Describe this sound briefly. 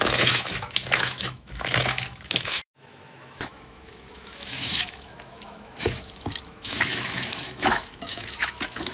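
Slime being squeezed, pressed and poked by hand.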